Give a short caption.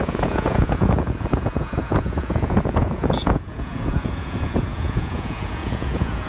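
Loud, gusting road and wind noise from a moving car, heard from inside with the side window open.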